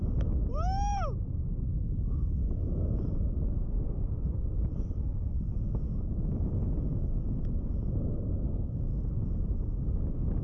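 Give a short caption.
Wind rushing over the camera microphone during a tandem paraglider flight, a steady loud rumble.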